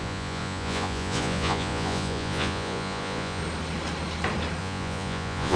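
Automated side-loading garbage truck's engine running steadily, with a series of short knocks and clanks as its mechanical arm lifts and tips a yard-waste cart into the hopper; the loudest knock comes about five and a half seconds in.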